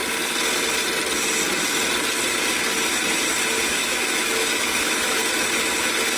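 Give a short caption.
Harbor Freight 7x10 mini lathe running under a light turning cut of about two thousandths on a steel bar: a steady motor and gear-train hum with a faint steady tone and the cutting noise of the tool on the steel.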